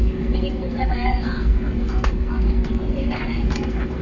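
Cabin noise of a jet airliner taxiing: a steady low rumble with a constant engine hum, a few sharp clicks and knocks, and passengers' voices talking in the background.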